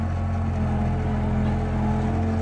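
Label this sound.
excavator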